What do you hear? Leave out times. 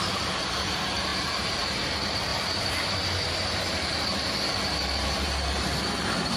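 Radio-controlled model trucks and construction machines running.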